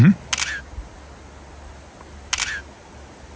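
Camera shutter clicks, twice, about two seconds apart.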